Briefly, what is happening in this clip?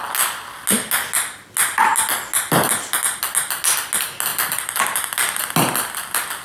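Ping pong balls batted with a paddle and bouncing on a hardwood floor: a busy run of sharp light clicks, with many balls' bounces coming quicker and fainter as they die away.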